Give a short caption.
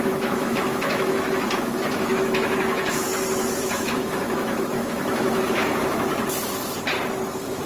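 Retro C component saw line running: a steady high rushing whine of the spinning circular saw blades over a steady motor hum.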